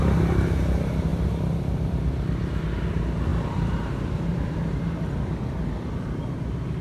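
A steady low engine hum, slowly getting a little fainter.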